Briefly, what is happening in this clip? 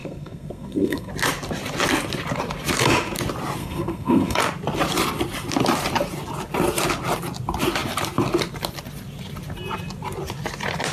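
A cardboard shipping box being unpacked by hand: packing tape cut and torn, flaps pulled open, paper rustling and a product box lifted out. It comes as irregular rustles, scrapes and knocks.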